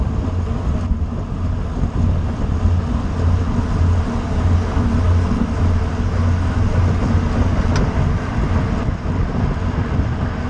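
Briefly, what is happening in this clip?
Wind rushing over the microphone of a camera mounted on a road bicycle riding fast on asphalt: a steady, loud, low rumble.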